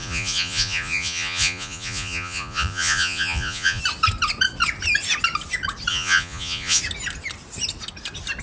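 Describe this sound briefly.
Imitation birdsong made with household objects like kitchen utensils, combs and springs: a dense, continuous chorus of short high chirps and twitters, mixed with many sharp clicks.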